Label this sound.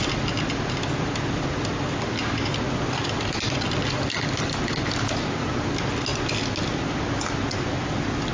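wire handling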